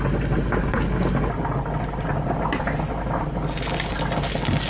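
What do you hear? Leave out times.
Kitchen prep: a can of Spam being opened and the block sliced with a knife on a wooden cutting board, heard as scattered knocks and clicks.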